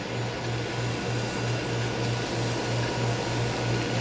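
Butter sizzling in a hot steel frying pan, a steady hiss, over a low hum that pulses about three times a second.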